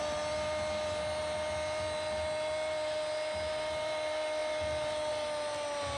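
A sports commentator's long, drawn-out "goool" shout, held on one steady pitch and sagging lower near the end, over the noise of a stadium crowd.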